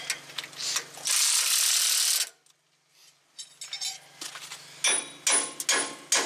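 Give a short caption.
Hand wrenches working the screw of a C-frame ball joint press to force the lower ball joint out of the cast iron knuckle: a run of sharp metal clicks and clanks.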